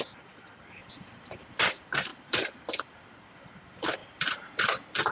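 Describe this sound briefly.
Tarot cards being flipped and laid down, each one a sharp snap: about ten snaps in two quick runs.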